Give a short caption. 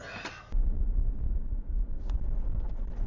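A few metallic clicks and clatters from an aluminium dog-box door being worked.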